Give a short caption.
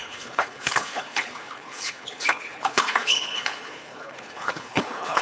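Table tennis rally: the celluloid ball clicking off the bats and the table in a quick, uneven run of sharp ticks.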